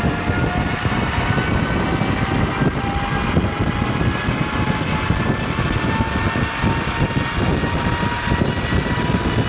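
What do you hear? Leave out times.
Mercedes W124 300TD's turbo-diesel straight-six pulling under full load on a chassis dynamometer, with its rollers turning.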